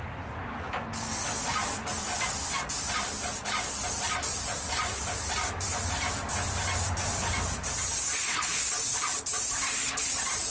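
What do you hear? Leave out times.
Airless paint spray gun hissing steadily as it sprays paint onto a ceiling.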